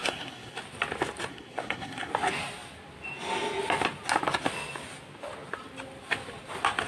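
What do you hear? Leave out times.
Irregular clicks, knocks and plastic rattling as a vacuum cleaner motor and its plastic cover are handled and fitted together.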